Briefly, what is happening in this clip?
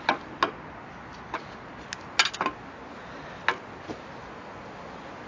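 Sharp clicks and snaps of small hard objects being handled: about eight of them, irregular.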